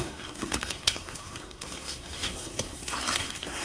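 Plastic shipping packaging crinkling faintly as it is unwrapped by hand, in scattered small crackles.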